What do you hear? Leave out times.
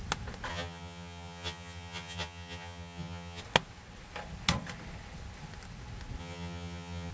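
Wood fire burning inside a Kni-co Alaskan woodstove: irregular sharp crackles and pops over a low steady rumble.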